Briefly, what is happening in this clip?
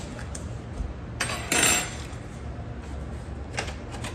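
Eggs being cracked into a dish: a few light taps and clicks.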